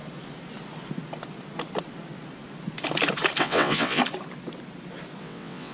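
A hooked fish thrashing at the water's surface on a cane-pole line: a rapid run of splashes starting about two and a half seconds in and lasting about a second and a half.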